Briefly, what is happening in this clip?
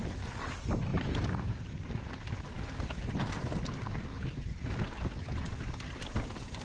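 Wind buffeting the microphone of a camera on a mountain bike riding a rocky trail, with a steady rumble and frequent rattles and knocks from the bike over the ground.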